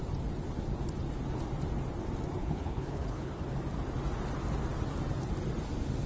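Steady storm ambience: a low wind rumble under an even hiss, with a few faint crackles from a wood fire.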